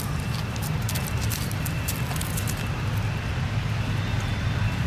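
Scattered light crackling clicks of dry leaves as a monkey moves off across the leaf litter, mostly in the first half, over a steady low background rumble.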